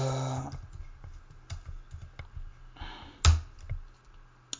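Computer keyboard keystrokes: scattered sharp key clicks, with one louder key press about three and a half seconds in. A short hummed voice sounds at the very start.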